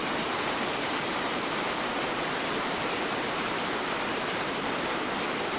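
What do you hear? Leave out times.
Steady rushing of a large whitewater rapid, heavy river water churning around big boulders.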